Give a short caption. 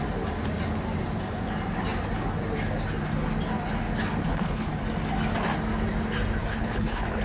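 Manual pallet jack with a loaded wooden pallet being pulled along a station platform: its wheels rolling and rattling continuously, with scattered small clicks over a steady low hum.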